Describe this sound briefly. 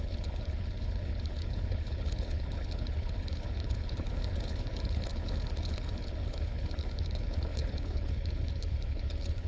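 Yamaha Super Ténéré's parallel-twin engine running at low revs as the motorcycle rolls slowly down a rough gravel track, a steady low rumble.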